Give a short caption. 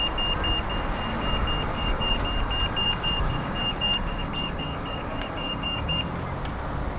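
Street traffic.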